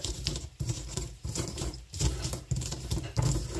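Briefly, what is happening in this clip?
Stone pestle pounding and grinding in a stone mortar (Indonesian ulekan and cobek).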